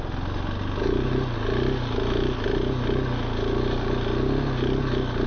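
KTM 690 Enduro R's single-cylinder engine running under throttle while riding, its pitch stepping up a little over half a second in and then holding steady.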